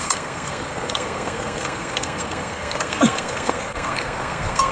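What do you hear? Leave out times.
A dog eating from a metal bowl.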